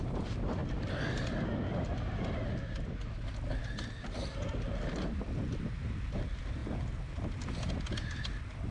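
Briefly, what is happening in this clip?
Mountain bike riding over a rough dirt trail, heard through a handlebar-mounted camera: a steady low rumble of tyres and frame, broken by frequent rattles and knocks over bumps.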